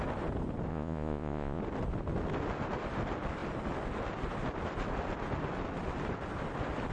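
Wind buffeting the microphone while riding along a road: a loud, steady rushing noise, heaviest in the low end, with no clear engine note.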